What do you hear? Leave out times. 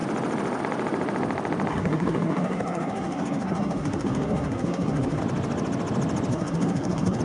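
Helicopter running steadily, heard from on board.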